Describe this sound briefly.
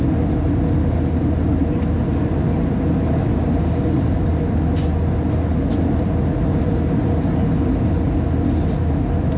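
Steady cabin noise of an Airbus A320 in flight, heard inside the cabin: a constant low drone of engines and airflow with a few faint, brief ticks.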